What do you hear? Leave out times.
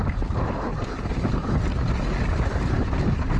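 Mountain bike ridden fast downhill over dirt and rocks: tyres rolling and the bike rattling, with many irregular knocks from hits on rocks and roots, under wind rushing over the action-camera microphone.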